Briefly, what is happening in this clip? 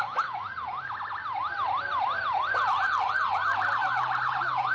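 Police escort sirens, loud: one on a rapid yelp and another on a slower rising-and-falling wail.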